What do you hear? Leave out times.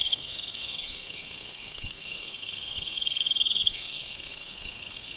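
Night insect chorus of crickets.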